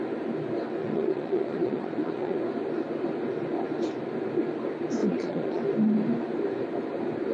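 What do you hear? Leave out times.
A low, steady background hum with faint breathing.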